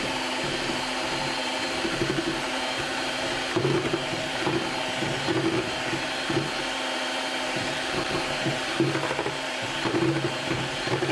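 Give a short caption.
A 220-watt electric hand mixer runs steadily at speed, its beaters whipping egg whites and sugar in a bowl. The whites are being beaten toward stiff, meringue-like peaks.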